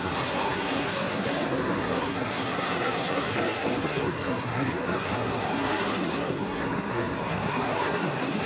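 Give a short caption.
CN double-stack intermodal train's container well cars rolling past, a loud, steady rumble and clatter of steel wheels on rail.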